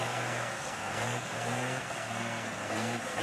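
Lifted Dodge Ram mud truck's engine revving in short repeated blips as it wades through muddy water, the engine note stepping up and dropping back several times.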